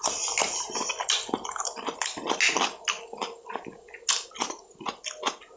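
Close, wet chewing of a mouthful of fried rice with raw cucumber, with irregular crisp crunches and mouth clicks, several sharp ones in the first half and more scattered through the rest, picked up by a clip-on microphone close to the mouth.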